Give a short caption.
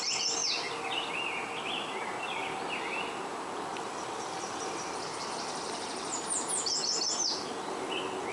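A songbird repeats a short, high, rapid trill that steps down in pitch.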